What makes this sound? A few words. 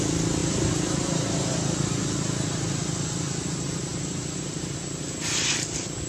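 vehicle engine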